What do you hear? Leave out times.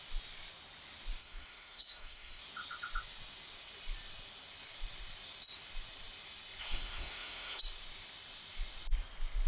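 A bird calling over and over.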